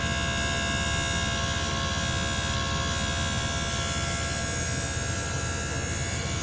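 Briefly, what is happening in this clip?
Steady electric buzz from a small liquid-circulation pump and an ultrasonic transducer running in a beaker of water, with a low hum and several steady high tones.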